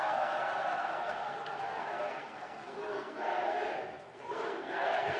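Large arena crowd of supporters cheering and shouting. The noise is loudest at first, fades over a few seconds, then swells briefly twice more.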